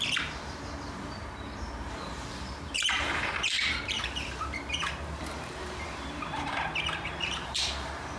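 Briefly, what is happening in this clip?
Budgerigars chirping.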